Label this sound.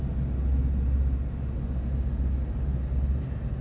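boat engine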